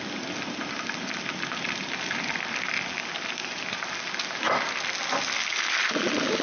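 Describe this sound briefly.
Food sizzling steadily in a frying pan.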